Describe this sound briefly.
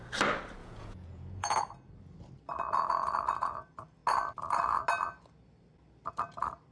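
Kitchen knife slicing chayote squash on a cutting board.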